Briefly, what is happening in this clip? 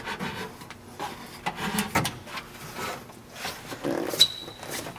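Homemade wooden bench-bed platform being pulled out and folded down by hand: a run of wooden knocks and clunks as the panels and loose hinged legs bump, with wood scraping on wood.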